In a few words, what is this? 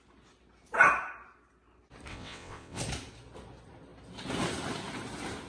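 dog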